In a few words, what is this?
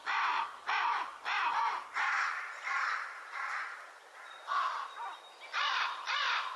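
birds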